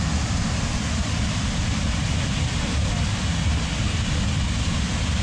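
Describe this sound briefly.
Steady rushing of a waterfall, a single stream falling about 20 metres from a cliff into a pool, with a low rumble underneath.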